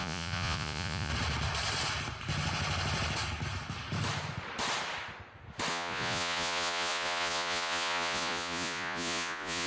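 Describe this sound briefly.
Sustained automatic gunfire: rapid bursts of rifle and machine-gun fire at close range.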